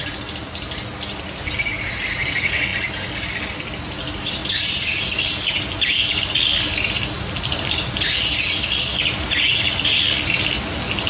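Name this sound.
birds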